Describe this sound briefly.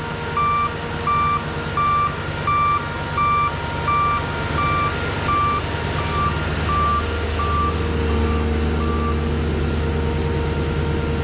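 Trackless MT6 sidewalk tractor running.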